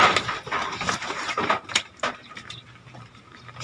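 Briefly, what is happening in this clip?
Footsteps in sandals on wet concrete and dirt.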